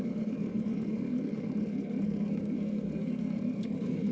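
Small outboard motor running steadily at low speed.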